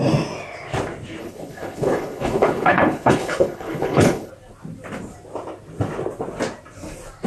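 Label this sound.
knocks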